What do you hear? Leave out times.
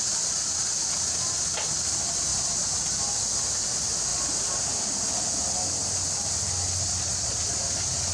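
Steady, high-pitched drone of insects in the garden.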